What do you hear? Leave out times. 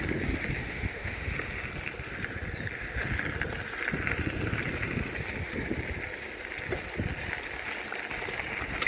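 Bicycle being ridden along a trail: steady rolling tyre noise.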